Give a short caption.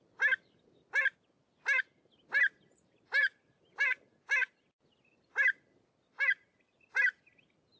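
Pied avocet calling.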